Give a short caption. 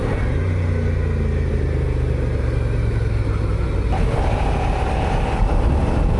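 Suzuki SV650S V-twin motorcycle engine running at a steady road speed.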